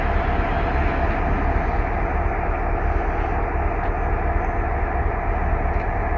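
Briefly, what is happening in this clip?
EMD G26 diesel-electric locomotive standing close by with its engine idling: a steady, deep running sound with a constant hum, unchanging throughout.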